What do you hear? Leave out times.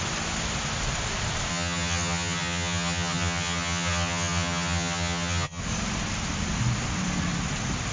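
Steady outdoor background noise: an even hiss over an irregular low rumble.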